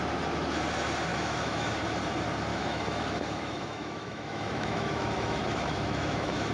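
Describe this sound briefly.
Steady running noise of a moving vehicle heard from inside: a low engine drone under a broad rush of road and wind noise.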